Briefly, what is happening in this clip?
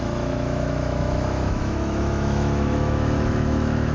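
Mariner outboard motor on a small skiff running under way.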